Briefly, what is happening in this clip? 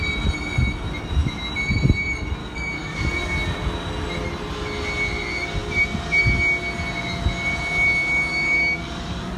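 Freight train of autorack cars rolling slowly past, its steel wheels squealing on and off in high, wavering tones over a low rumble of wheels and couplers, with a few sharp knocks.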